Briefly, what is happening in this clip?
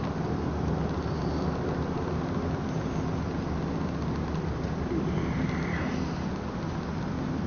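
A steady, quiet low hum of background noise, with a few faint, brief high chirps.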